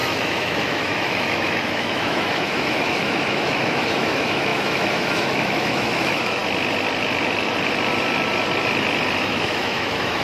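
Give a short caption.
Batala thresher, tractor-driven through belts and pulleys, running steadily under load as crop sheaves are fed in, its threshing drum and blower making a dense, continuous mechanical noise over the working New Holland 640 tractor engine that powers it.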